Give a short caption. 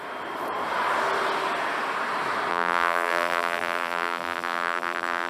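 A train approaching and running past.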